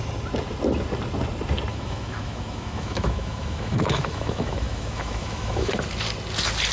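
Honda Ridgeline pickup crawling slowly over a rocky trail: its engine runs low and steady while the tyres crunch and knock on loose rock, with the loudest knock about halfway through.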